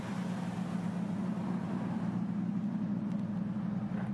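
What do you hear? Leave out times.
1957 Chevy pickup's engine idling steadily.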